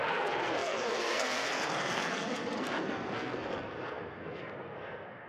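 Jet aircraft flying past: a rushing engine noise whose whine slides down in pitch about a second in, then fades away steadily.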